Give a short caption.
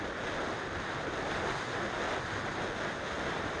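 Air rushing over the microphone of a small onboard keychain camera on a Mijet slope-soaring glider in flight: loud, steady wind noise that swells and eases several times, with no motor.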